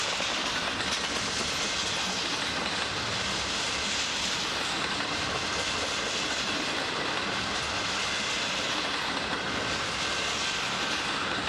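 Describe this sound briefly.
Freight train of container-carrying well cars and flatcars rolling steadily past a level crossing, its wheels running on the rails, with a steady ringing tone from the active crossing signals.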